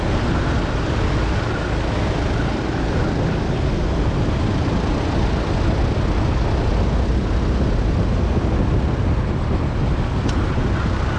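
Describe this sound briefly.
Go-kart engine running at racing speed, with the rush of wind on the helmet camera's microphone.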